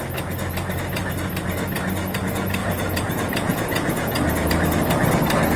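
Small homemade single-cylinder steam engine (2.75-inch bore, 4-inch stroke) running steadily on steam from its vertical boiler, with an even beat of about five strokes a second. It grows a little louder about two-thirds of the way through.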